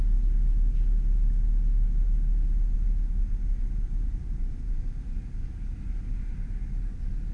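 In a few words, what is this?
rumble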